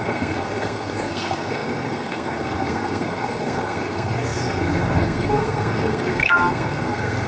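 Curry simmering in an aluminium pot on a gas stove: a steady hiss with liquid bubbling. About six seconds in there is one brief sharp sound, the loudest moment.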